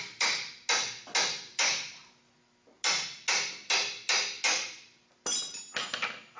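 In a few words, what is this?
hammer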